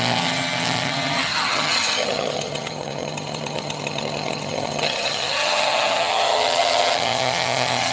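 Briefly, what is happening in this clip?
Stihl Farm Boss two-stroke chainsaw cutting through a pine log at full throttle, its pitch wavering under load.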